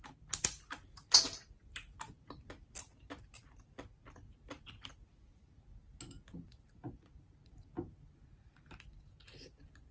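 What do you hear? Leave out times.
Close-up eating of steamed black mussels: irregular clicks and clacks of the shells being handled and opened, mixed with chewing and lip smacks.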